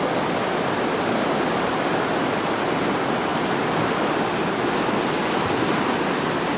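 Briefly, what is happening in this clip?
Rushing stream running over rocks.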